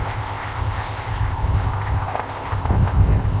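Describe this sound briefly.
Boat engine droning steadily and low, with wind buffeting the microphone.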